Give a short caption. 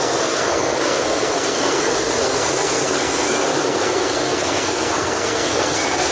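New York City Subway R68 train pulling into an elevated station and running past: a steady rumble of steel wheels on rail with clickety-clack over the rail joints and a few brief faint squeals.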